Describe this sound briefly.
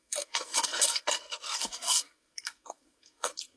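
Close-miked eating of a cookie Blizzard.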